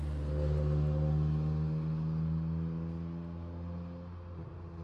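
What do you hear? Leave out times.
A car passes close by and drives away down the street.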